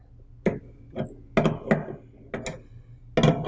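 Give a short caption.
Steel wrenches clicking and clinking against the brass compression nuts of a solenoid valve's water-line fittings as the nuts are loosened, a string of irregular sharp clicks.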